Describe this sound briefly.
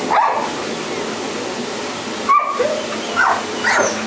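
Young kittens mewing.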